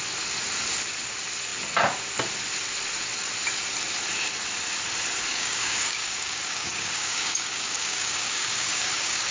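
Boiled broad beans sizzling in hot oil in a kadai, a steady frying hiss, with two short knocks about one and a half seconds in.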